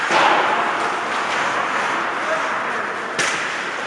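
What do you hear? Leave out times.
Ice hockey play on the rink: a steady hiss of skates on the ice, with several sharp cracks of sticks and the puck.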